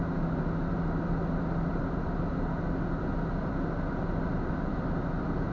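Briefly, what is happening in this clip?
Diesel engine idling steadily, a low, even drone heard from inside a truck cab.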